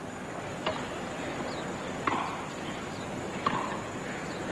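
Tennis rally on a grass court: sharp racket strikes on the ball about every one and a half seconds, over steady background noise from the crowd.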